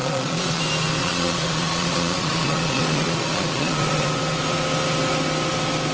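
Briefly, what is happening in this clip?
Volvo tracked excavator's diesel engine running steadily under load, its note shifting slightly as the hydraulics work the arm.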